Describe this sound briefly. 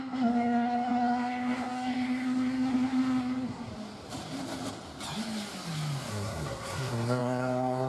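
Racing car engine under hard acceleration on a hillclimb.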